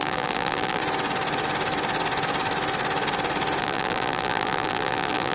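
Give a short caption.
Cine film projector running steadily: a constant mechanical whirr and rapid clatter with a steady hum-like tone, unchanging throughout.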